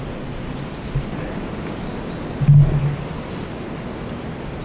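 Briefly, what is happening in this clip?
Crickets keep up a steady high-pitched chirring drone, with a few soft low thumps.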